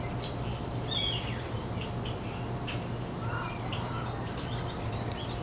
Kingston, ON, Canada - Ornithological Orchestra
The sounds of birds and other wildlife, high up amongst the trees in a residential neighbourhood. The occasional human presence interrupts, but for the most part, the listener is alone with the animals.
20 September 2020, 17:32